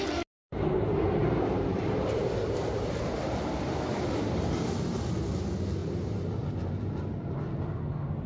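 Steady, loud rumble of a vehicle, starting abruptly after a brief drop-out under half a second in and holding even through the rest.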